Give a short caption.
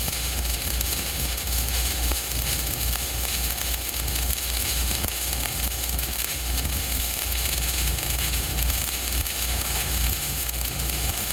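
Stick-welding arc from a 1/8-inch 7018 electrode (Lincoln Excalibur) at about 126 amps, laying a bead on steel angle clips: a steady, dense crackling hiss with no break.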